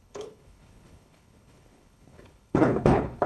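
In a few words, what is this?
drill press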